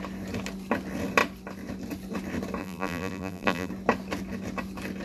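T20 screw being turned by hand into the ABS plastic bracket of a headlight housing, with scattered small clicks and scratches of screwdriver and plastic. A steady low hum runs underneath.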